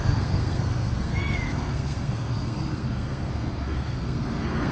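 A domestic cat gives one short meow, rising then falling in pitch, about one and a half seconds in, over a steady low rumble.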